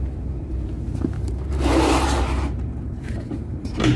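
A rustling scrape lasting about a second, two seconds in, from the plastic dashboard panel being handled, over a low steady hum.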